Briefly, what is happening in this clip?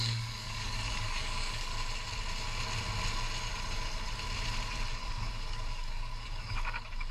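Case IH 1455 XL tractor's turbocharged six-cylinder diesel running loud through a straight-pipe exhaust stack while driving. The engine note falls away and comes back several times as the throttle is eased and reapplied.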